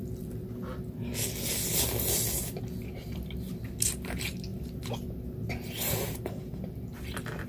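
A person slurping noodles out of a soup and chewing them, with a long slurp about one and a half seconds in and shorter slurps later.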